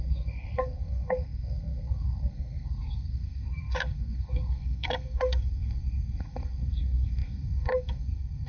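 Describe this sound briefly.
Water buffaloes cropping grass in a shallow flooded field.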